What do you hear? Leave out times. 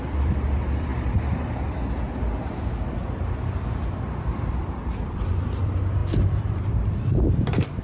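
Wind buffeting a phone's microphone with a low rumble while walking.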